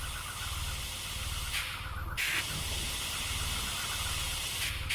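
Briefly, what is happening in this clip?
Short, sharp bursts of hissing, like gas or spray jetting out.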